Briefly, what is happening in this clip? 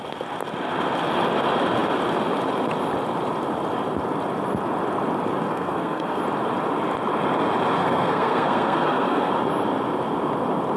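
Heavy storm surf breaking and washing up a sand beach at the water's edge.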